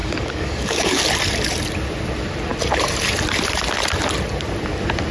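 Hatchery rainbow trout splashing and thrashing at the surface of the pond in a feeding frenzy, in bursts about half a second in and again around two and a half to three and a half seconds in.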